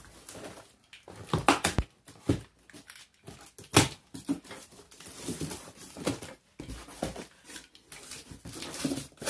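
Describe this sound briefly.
Cardboard shipping box being cut open: packing tape slit and ripped with a small cutter, and cardboard flaps scraped, folded back and crinkled, in an irregular run of scratches, rips and rustles.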